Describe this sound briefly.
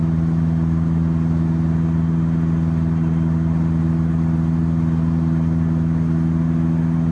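Saab 340's twin GE CT7 turboprop engines and propellers heard inside the passenger cabin: a steady, even drone with a constant low propeller hum.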